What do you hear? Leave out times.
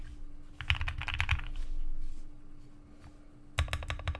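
Typing on a 60% mechanical keyboard with Novelkeys Cream switches, broken in, lubed and filmed, under ASA-profile keycaps: fast runs of key clacks.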